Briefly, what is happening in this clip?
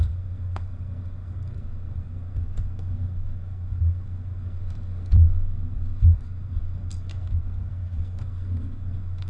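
Scattered light clicks and taps of camera batteries, camera bodies and battery and port doors being handled, over a steady low hum.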